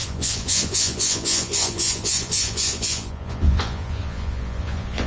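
Trigger spray bottle spraying cleaner onto a stainless-steel gas hob: about a dozen quick squirts, about four a second, then a dull knock and a light click near the end.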